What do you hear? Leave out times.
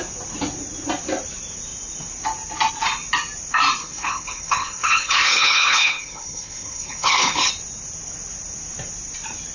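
Metal cutlery and a small stainless-steel pot clinking and clattering as they are rummaged in and lifted out of a plastic dish basket: a run of separate clinks.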